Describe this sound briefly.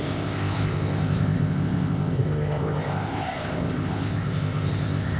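Light aircraft's piston engine and propeller heard from inside the cabin, revving up and down several times as the plane works to break free of sticky snow.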